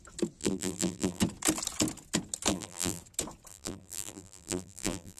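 Rapid, irregular series of knocks and thuds, several a second, like repeated striking with a hand tool.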